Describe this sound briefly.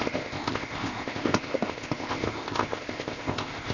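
Plastic keycaps being pulled one after another off the 3D-printed key stems of an HP-86 keyboard. It makes a faint, irregular patter of small clicks and clacks.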